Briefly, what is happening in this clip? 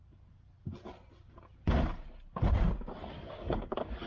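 A hard plastic cooler being shifted and set down in an SUV's cargo area.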